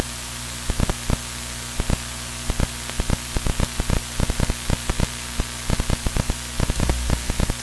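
Steady static hiss with a low electrical hum from the open audio line, cutting out and back in dozens of times at irregular intervals, with a click at each break.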